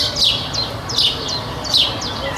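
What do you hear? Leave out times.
Songbirds in the early-morning chorus.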